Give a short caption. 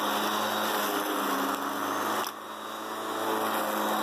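Ryobi 13-inch corded electric lawn mower running and cutting long grass: a steady motor whine whose pitch sags and recovers several times as the blade takes on grass, over the rushing noise of the cutting.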